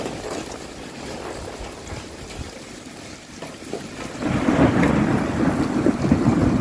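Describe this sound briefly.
Rain falling steadily in a thunderstorm.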